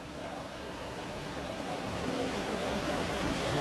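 Steady even hiss of background room noise picked up by the speaker's microphone, slowly growing a little louder.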